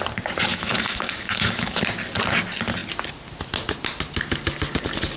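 A plastic zip-top pouch crinkling and rustling as it is handled and opened, in irregular sharp crackles.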